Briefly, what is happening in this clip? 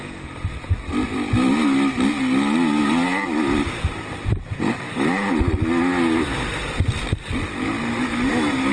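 Honda racing quad's engine heard from on board, revving up and falling back again and again as the throttle is opened and shut through the turns and jumps, with rushing wind noise.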